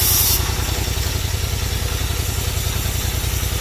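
Go-kart's 440 engine idling with a steady low pulse while air is blown on its overheated clutch. The hiss of the air cuts off about half a second in.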